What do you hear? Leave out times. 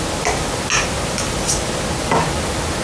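Plastic plunger cookie cutter on rolled-out cookie dough: a few scattered light clicks and taps.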